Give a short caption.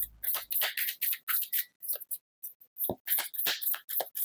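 A deck of tarot cards being shuffled by hand.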